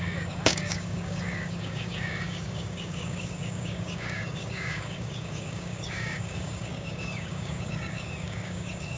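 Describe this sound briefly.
Waterfowl calling, many short calls repeated through the whole stretch, over a steady low rumble.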